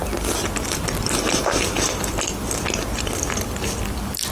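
Close-miked mouth sounds of chewing a bite of a crisp fried pastry pie: scattered small crunches and crackles of the crust, with one sharper crunch near the end.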